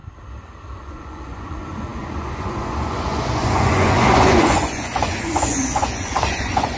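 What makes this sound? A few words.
high-speed train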